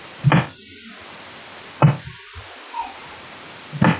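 Three single sharp clicks of a computer mouse button, about a second and a half to two seconds apart.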